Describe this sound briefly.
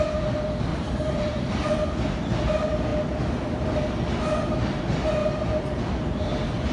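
London Underground S Stock train running into the platform with a steady rumble of wheels on rail.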